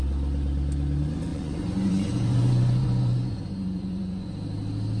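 Pickup truck's engine heard from inside the cab, a low rumble whose pitch drops about half a second in, then rises and falls twice as the truck pulls away and eases off.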